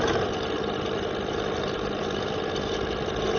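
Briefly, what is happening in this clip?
Face-milling cutter on a milling machine cutting a flat along a steel tube clamped in a vise.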